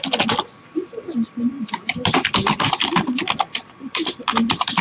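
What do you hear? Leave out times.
Typing on a computer keyboard: three quick runs of keystrokes.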